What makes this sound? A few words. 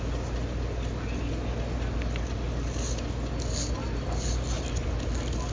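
pencil sharpener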